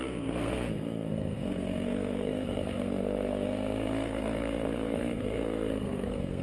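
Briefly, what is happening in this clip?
Honda CRF dirt bike engine running while being ridden, its pitch rising and falling as the throttle opens and closes.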